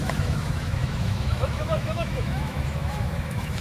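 Steady low outdoor rumble with faint distant voices now and then.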